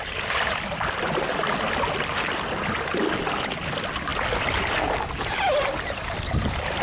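Water sloshing and trickling around a stand-up paddleboard, a steady wash of noise.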